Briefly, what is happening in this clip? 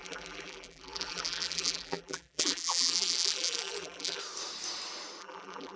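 Bubble gum being chewed by two people, with wet mouth sounds and heavy breathing as they work the gum and blow bubbles, broken by a few sudden clicks.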